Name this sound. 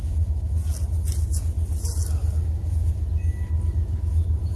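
train horn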